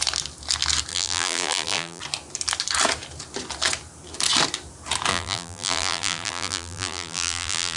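Foil wrapper of a Pokémon trading-card booster pack crinkling and tearing as it is ripped open by hand and the cards are pulled out, a faint run of irregular sharp crackles.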